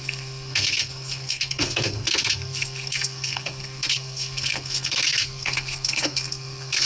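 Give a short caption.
Water splashing and dripping in irregular bursts as a metal mesh strainer is swept through the water in a top-loading washing machine tub and lifted out, skimming off grime loosened by tub cleaner.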